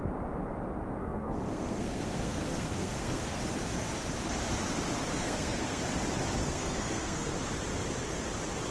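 Rushing water of a rocky jungle stream running over rapids, a steady loud rush that turns brighter and hissier about one and a half seconds in and stops abruptly near the end.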